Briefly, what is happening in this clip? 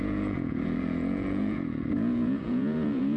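2006 Honda CRF450R's single-cylinder four-stroke engine being ridden, its pitch rising and falling over and over with the throttle.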